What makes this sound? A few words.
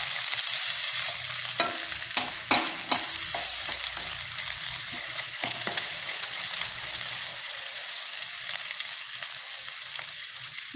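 frying pan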